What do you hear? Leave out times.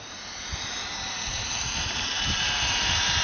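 Radio-controlled model airplane's motor.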